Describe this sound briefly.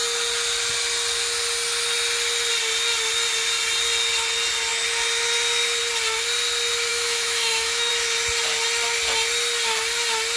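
Dremel rotary tool running through its flex shaft, the burr grinding into wood: a steady high-pitched motor whine with a grinding hiss.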